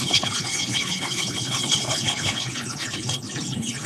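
Hot cooking oil crackling and sizzling in a wok over a wood fire, with a metal spatula scraping and stirring in the pan. A thin steady high tone runs under it and fades out about two-thirds of the way through.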